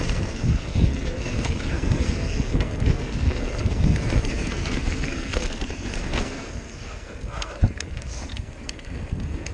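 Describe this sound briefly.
Wind rushing over the microphone, tyres rolling on dirt singletrack, and frequent rattles and clacks from a Santa Cruz Nomad full-suspension mountain bike on rough ground.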